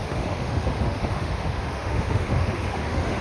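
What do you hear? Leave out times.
Ocean surf breaking and washing up a sandy beach in a steady rush that swells and eases. Wind buffets the microphone underneath.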